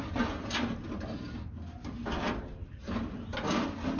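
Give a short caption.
Rusty sheet-metal front body piece of a 1965 Cushman Truckster being worked loose and lifted off its frame: repeated metal clunks, knocks and scrapes, busiest in the first two-thirds.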